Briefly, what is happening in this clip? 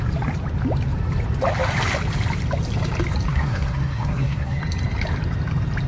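Monkeys splashing and paddling as they swim in shallow water.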